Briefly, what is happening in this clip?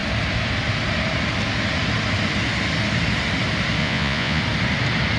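Large commercial air-conditioner outdoor units running behind louvered walls.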